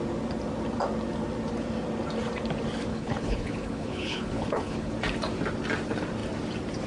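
Toddler eating finger food at a plastic high-chair tray: faint chewing and squishy mouth sounds with scattered light taps of hands on the tray, over a steady low hum.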